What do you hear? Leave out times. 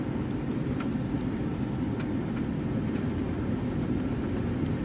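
Cabin noise of a moving car: a steady low rumble of engine and tyres.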